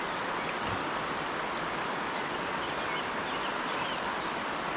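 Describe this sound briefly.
Steady rush of river water, an even noise that does not let up.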